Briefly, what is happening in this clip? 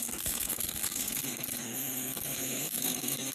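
MAG welding arc from a wire-fed torch, giving a steady, dense crackling buzz as it lays a weld bead.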